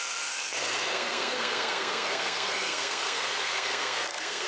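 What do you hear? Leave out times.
Circular saw cutting through a wooden board, a dense rasping noise.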